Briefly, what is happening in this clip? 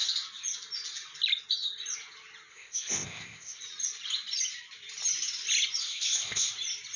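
A flock of caged yellow parakeets chirping and chattering without pause.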